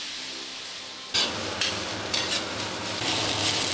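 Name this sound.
frying food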